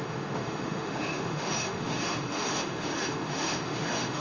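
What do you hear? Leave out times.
A basting brush rubbing vegetable oil across the ridged plate of an electric grill.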